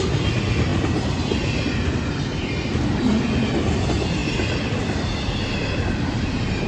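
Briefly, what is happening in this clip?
Florida East Coast intermodal freight train's double-stack and trailer cars rolling past close by: a steady rumble of steel wheels on rail.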